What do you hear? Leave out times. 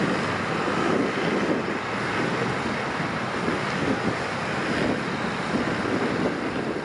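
Highway traffic rushing past close by, a steady noise that swells and eases as vehicles go by.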